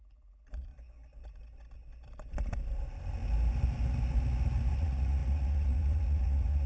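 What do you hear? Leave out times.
A light aircraft's piston engine starting, heard from inside the cabin.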